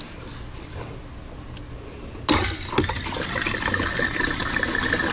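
Gasoline pouring from a plastic gas can's spout into the fuel tank of a Yamaha C3 scooter. The pour starts about halfway in with a knock, then runs on steadily.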